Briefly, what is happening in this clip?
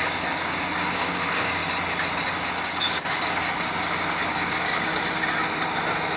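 Crawler bulldozer's diesel engine running steadily while pushing soil.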